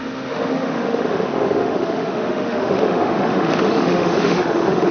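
Bellagio fountain water jets shooting up and crashing back into the lake, a loud steady rushing of water. It swells about half a second in and grows louder toward the end.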